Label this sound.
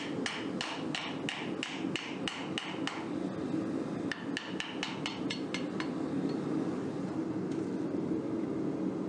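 hammer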